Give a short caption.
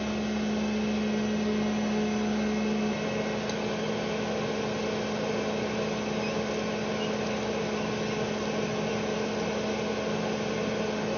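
Crankshaft grinder running steadily with its wheel backed off the crankshaft, not grinding: a steady machine hum with a low tone.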